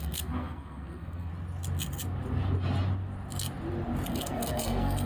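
Rough jute twine being unwound by hand from a sutli bomb firecracker: scattered scratchy rustles and small clicks of the fibrous string, over a steady low rumble.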